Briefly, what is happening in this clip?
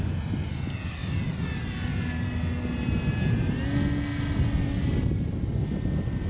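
E-flite Viper model jet's electric ducted fan whining as it flies a pass.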